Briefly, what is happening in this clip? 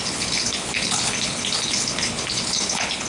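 Knife chopping a red onion on a cutting board, in irregular sharp knocks, over the steady sizzle of onions frying in oil.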